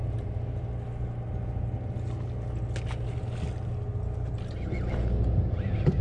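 Sportfishing boat's engine running steadily, a low even drone, with a couple of sharp clicks about halfway through.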